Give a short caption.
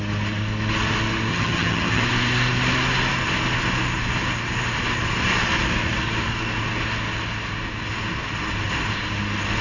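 Motorcycle engine accelerating away through the gears.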